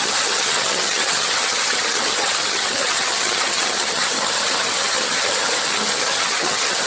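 Small waterfall pouring down a rock face onto a person and into a shallow pool: a steady, unbroken rush of splashing water.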